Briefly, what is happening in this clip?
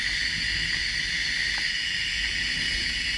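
Zipline trolley pulleys rolling fast along a steel cable: a loud, steady, high-pitched whine made of several tones over a low rumble.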